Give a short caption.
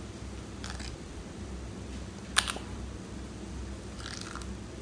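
Small sharp clicks and taps of a glass nail polish bottle and its screw cap with attached brush: a quick cluster as the cap is worked open.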